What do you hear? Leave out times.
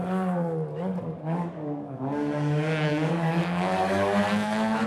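Rally car engine revving hard, its note dropping and climbing again several times as the driver shifts gear and lifts off the throttle.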